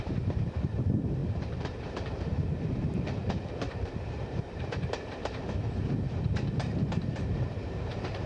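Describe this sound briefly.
Passenger coaches of a diesel-hauled train running at speed, heard from an open coach window: a steady rumble with wheels clicking over the rail joints.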